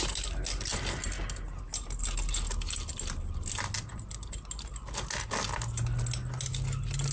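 Costume jewellery clinking and jangling as hands sort through a pile of it and pick apart tangled chain: scattered light metal clicks.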